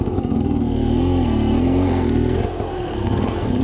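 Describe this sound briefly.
Beta enduro motorcycle engine revving hard and unevenly under load on a steep rocky climb, the revs rising and falling again and again.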